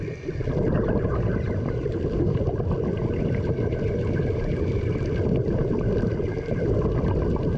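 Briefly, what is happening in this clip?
Underwater noise on a night dive: a steady, heavy low rush with gurgling from the diver's exhaled air bubbles, and faint wavering high tones coming and going.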